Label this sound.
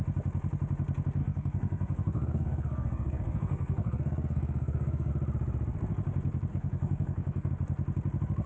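motorcycle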